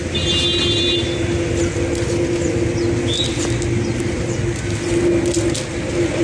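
A steady engine hum, with short bird chirps about a second in and again midway, and faint ticks of barefoot steps on the grassy bank.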